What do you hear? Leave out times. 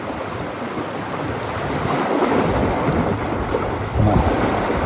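Wind buffeting the microphone over small waves washing against the shore.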